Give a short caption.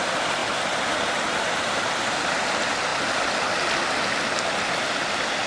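River water rushing steadily over a low weir.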